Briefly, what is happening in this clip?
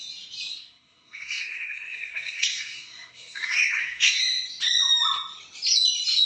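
A crowd of captive parrots, macaws and parakeets, calling over one another in shrill chirps, whistles and harsh squawks.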